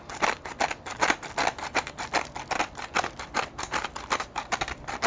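Hand-held pepper mill grinding black pepper: a rapid, even run of dry crunching clicks, several a second, as the mill is twisted back and forth.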